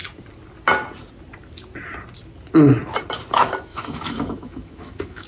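Close-up chewing and wet mouth sounds of someone eating McDonald's French fries, with many short clicks and smacks and two louder bursts about a second and two and a half seconds in.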